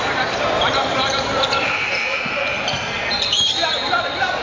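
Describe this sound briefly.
Basketball game in a large gym: steady chatter from players and spectators echoing in the hall, with a basketball bouncing on the hardwood floor.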